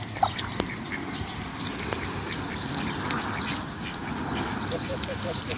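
Muscovy ducks grazing, giving a short run of soft little calls around five seconds in, amid scattered faint chirps. Two sharp clicks, the first the loudest sound, come about half a second and just under a second in.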